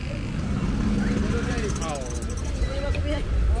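Low rumble of vehicle engines and street traffic, with people talking over it.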